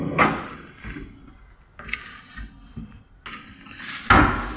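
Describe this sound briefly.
Kitchen cabinet corner pull-out unit with metal wire baskets being pulled out and handled.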